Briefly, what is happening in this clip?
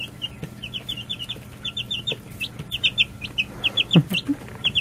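Young chicks peeping throughout, in quick runs of short high-pitched cheeps.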